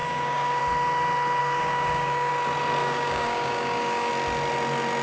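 Electric drill running steadily, driving a Bad Dog Biter cutter as it cuts a circle in sheet metal, with a steady whine.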